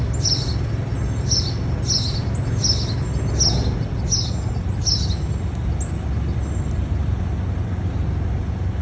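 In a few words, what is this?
cardinal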